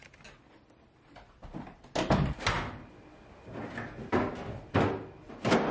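Knocks and thuds, about six of them from about two seconds in, as laundry is unloaded from a front-loading clothes dryer and its door is handled. Faint light clicks come before them.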